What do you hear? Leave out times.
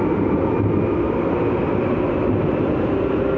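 Tokyu 8500 series electric train pulling away from a station, heard from inside the car.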